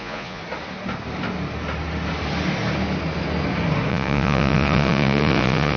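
Several industrial sewing machines running at once, a steady motor hum with the whir of sewing, growing louder about halfway through.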